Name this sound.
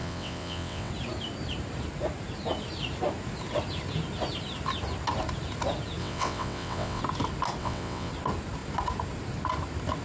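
insects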